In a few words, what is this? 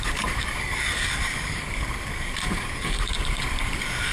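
water lapping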